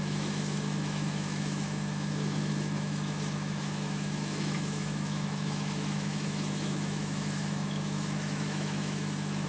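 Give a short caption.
Aquarium pump or filter running: a steady low hum with a faint wash of moving water.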